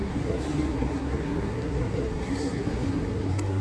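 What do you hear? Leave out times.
Steady low mechanical hum with one held tone, the indoor drone of a large building's machinery.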